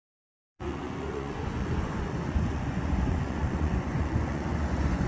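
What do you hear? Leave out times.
Mack Granite garbage truck with a McNeilus rear-loader body driving up, its engine running and growing louder as it approaches.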